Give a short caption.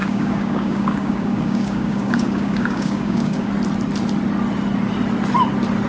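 Close-up eating sounds: chewing, lip smacks and small wet clicks as squid and rice are eaten with the fingers, over a steady low hum.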